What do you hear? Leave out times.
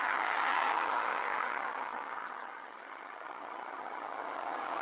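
Two vehicles pass one after the other, each a swelling and fading rush of tyre and engine noise.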